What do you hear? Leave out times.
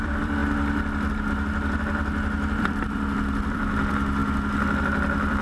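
Powered parachute's engine and propeller running steadily in flight.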